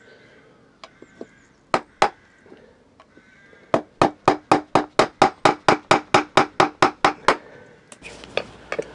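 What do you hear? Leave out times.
Maul striking the handle of a carving gouge, hollowing the bowl of a wooden kuksa cup.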